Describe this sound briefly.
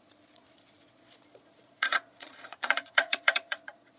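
Oil film strength test machine running.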